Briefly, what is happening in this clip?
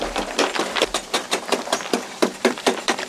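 Hand digging tools chopping into hard-packed clay earth.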